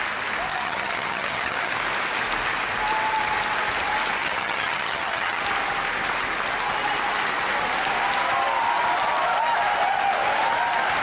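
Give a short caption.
Concert hall audience applauding steadily after a violin concerto.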